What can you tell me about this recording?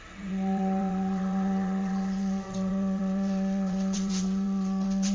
Sound effects > Objects / House appliances
Roca Toilet flush vibrating at the end
Roca Vibrating flush filling (recorded 2022)